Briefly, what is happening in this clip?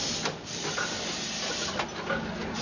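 Haitian plastic injection moulding machines running: a steady hum under a loud hiss that drops out briefly a few times, with quick clicks and knocks from the machine's gate and mould.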